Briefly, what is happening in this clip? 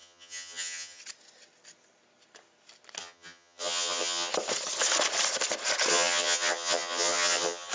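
Crinkling and tearing of packaging as a Panini Certified hockey card box is opened and its foil card packs are handled.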